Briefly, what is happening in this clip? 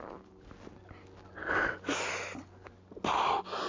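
A bouldering climber's forceful breathing under effort while pulling on small rock holds: about six short, loud breaths out, spaced unevenly with quieter gaps between.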